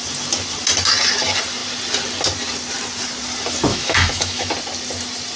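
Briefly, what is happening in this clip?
Stainless-steel wire skimmer clinking and scraping against a kadhai as onion pakoras are turned and gathered in the frying oil.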